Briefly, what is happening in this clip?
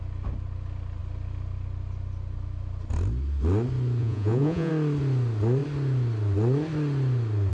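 Honda S2000's 2.0-litre four-cylinder engine idling steadily.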